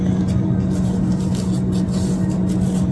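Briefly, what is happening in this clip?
A steady low hum in a small room.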